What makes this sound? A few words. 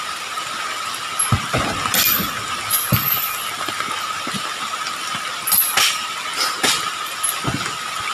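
rain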